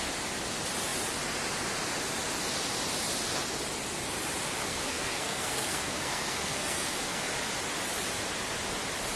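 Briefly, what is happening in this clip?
A fast-flowing river rushing steadily, heard as an even, unbroken hiss.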